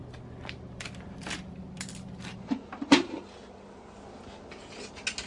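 Aluminium foil crinkling and crackling as it is pulled off an electric wok. A loud metallic clunk comes about three seconds in as the wok's domed metal lid is lifted, and a few clatters follow near the end as the lid is set down.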